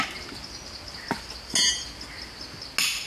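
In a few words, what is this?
wooden knocks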